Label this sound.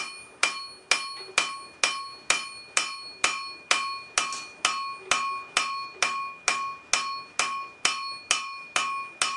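hammer on anvil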